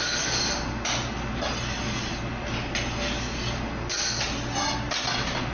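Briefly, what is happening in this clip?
Irregular clinks, knocks and scrapes of utensils and cake-decorating tools on a work bench, about a dozen short sharp sounds, over a steady low hum.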